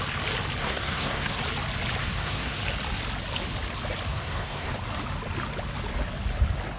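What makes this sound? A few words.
fountain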